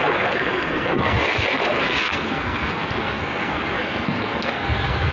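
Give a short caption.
Shallow river water running over rocks, a steady rushing hiss.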